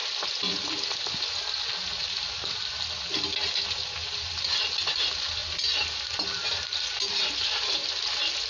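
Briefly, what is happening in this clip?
Sliced onion, garlic and green chillies sizzling and crackling steadily in hot oil in a kadhai, being fried until lightly browned. A slotted spatula stirs them now and then.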